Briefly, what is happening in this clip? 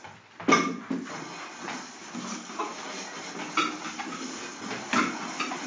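Husky puppy barking, yipping and whimpering while it chases a plastic food bowl.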